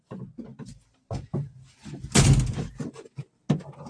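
Knocks, clunks and clicks of someone climbing into a Ford 7700 tractor cab and working its door and fittings, with a louder, longer rattle about two seconds in.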